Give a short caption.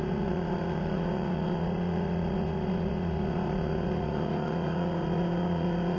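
Blade 400 electric RC helicopter in flight, heard from a camera slung beneath its landing gear: a loud, steady drone of its motor, gears and main rotor, holding one pitch.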